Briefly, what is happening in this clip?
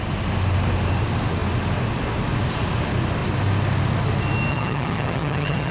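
Steady hum of street traffic and idling vehicle engines.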